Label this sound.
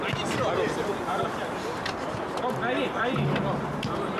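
football kick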